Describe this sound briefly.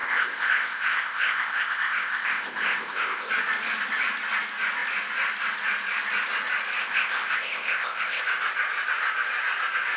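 Sound-fitted N gauge GWR Castle class model steam locomotive playing steam exhaust chuffs through its small onboard speaker.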